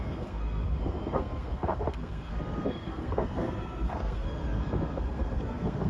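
Wind buffeting the microphone in irregular gusts over the steady low rumble of a moving vehicle.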